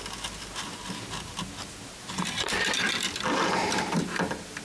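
Small clicks and scrapes from a soldering iron and a thin wire being worked on a circuit board, with a quick cluster of clicks from about halfway through.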